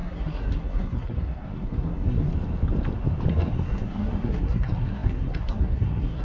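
Wind buffeting the microphone of a GoPro mounted on a fishing rod, a steady low rumble throughout. Under it are faint scattered ticks and a faint steady whine from the spinning reel as the lure is cranked in.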